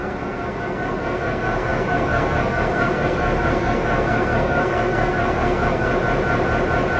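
T-class diesel locomotive idling: a steady engine rumble with a thin, constant high whine over it.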